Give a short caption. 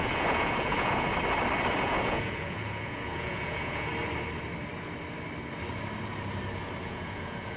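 Inside a 2001 MCI D4000 coach with a Detroit Diesel Series 60 engine.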